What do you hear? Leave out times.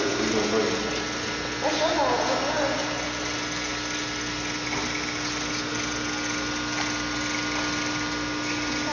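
Room tone of a large hall with a steady low hum throughout.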